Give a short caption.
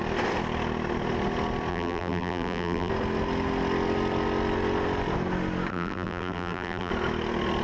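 Briggs & Stratton LO206 single-cylinder four-stroke kart engine running hard at racing speed. Its pitch climbs slowly and dips several times as the throttle is held and lifted for corners.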